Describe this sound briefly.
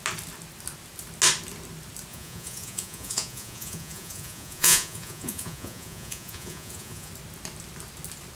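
Wood fire crackling: scattered small snaps and ticks over a faint, steady low rustle.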